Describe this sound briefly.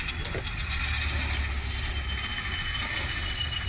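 N scale Alco diesel switcher's ESU sound decoder playing a steady diesel engine sound through its small speaker as the model locomotive runs slowly along the track, with a faint high whine drifting in pitch.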